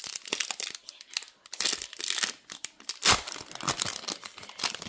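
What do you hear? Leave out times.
Foil trading-card pack wrapper crinkling and tearing as it is pulled open.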